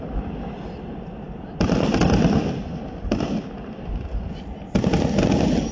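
Aerial fireworks shells bursting overhead in quick clusters of bangs. The volleys come about one and a half seconds in, around four and a half seconds in and again near the end, with a low rumble between them.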